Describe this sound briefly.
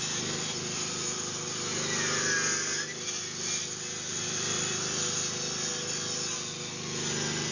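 A handheld corded electric saw cutting wooden planks, its whine rising and falling as it bites into the wood.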